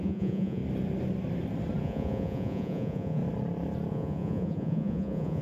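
Engine running steadily close to the microphone, its pitch easing down slightly partway through.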